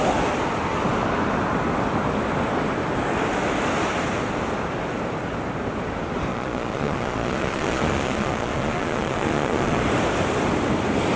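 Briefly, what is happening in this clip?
Surf washing up a beach, a steady rush of waves, with wind rumbling on the microphone.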